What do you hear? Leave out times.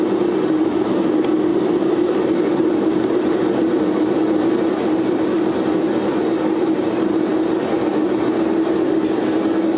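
Propane gas forge running on two burners: a steady rush of burning gas with a constant low drone underneath, heating a Damascus blade for hardening.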